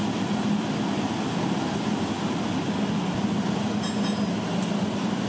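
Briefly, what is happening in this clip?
Busy commercial-kitchen noise: a loud, steady roar and low hum from the cooking and ventilation equipment, with a few light clinks of utensils and dishes.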